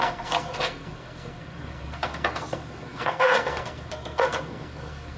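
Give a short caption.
Aluminium-foil windscreen crinkling and scraping as it is handled and set in place around a moka pot on a small alcohol stove, in two bursts of rustling.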